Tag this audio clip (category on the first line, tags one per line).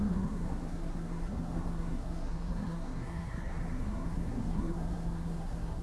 Soundscapes > Nature
data-to-sound
natural-soundscape
phenological-recording
soundscape